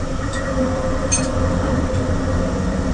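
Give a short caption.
SL95 tram running along its line.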